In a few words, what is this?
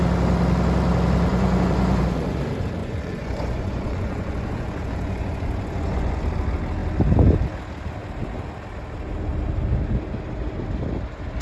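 tractor engine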